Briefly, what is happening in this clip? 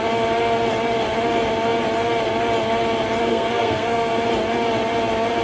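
Countertop blender running at a steady speed, blending a thick fruit-and-yogurt smoothie: an even motor whine over the churning of the mix.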